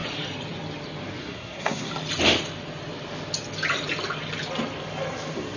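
Water poured from a steel tumbler into a pressure cooker of rice and masala, a steady pouring trickle with a louder swell about two and a half seconds in. Water is being added to the rice before pressure cooking.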